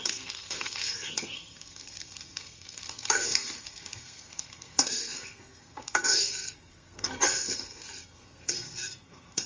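Metal spatula scraping fried egg out of a hot, oiled kadai, with oil sizzling in the pan. After a quieter start, about six sharp scrapes follow one another from roughly a third of the way in.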